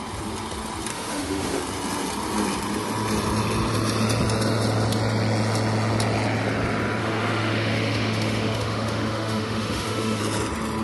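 Makita DLM464 36-volt cordless electric lawnmower running with a steady hum, its blade cutting through long dry grass; the hum grows louder about two and a half seconds in as the mower comes close.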